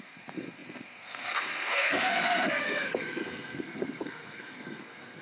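FPV racing quadcopter flying past: its motor and propeller whine swells to a peak about two seconds in, then drops in pitch and fades as it pulls away.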